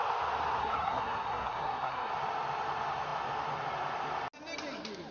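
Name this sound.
football kicks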